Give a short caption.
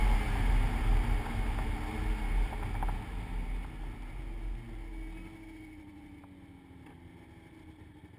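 Snowmobile engine heard from the sled itself.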